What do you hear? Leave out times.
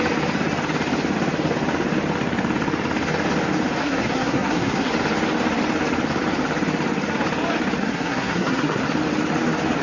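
MH-60 Seahawk helicopter sitting on deck with its rotors turning: a steady, even turbine and rotor noise.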